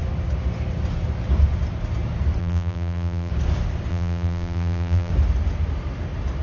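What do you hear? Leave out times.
Inside a moving single-deck bus: the low, steady rumble of its engine and road noise.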